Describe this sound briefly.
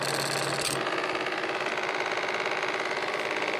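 Pullmax reciprocating sheet-metal machine running steadily while a strip of sheet steel is worked through its forming tools to shape a gutter profile. A harder, brighter clatter comes and goes several times over the machine's steady hum.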